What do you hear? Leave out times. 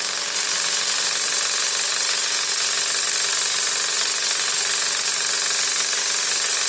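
Hegner scroll saw running with a strip of sandpaper clamped in place of the blade, a steady reciprocating buzz as the paper sands the inside edge of a plywood cut-out.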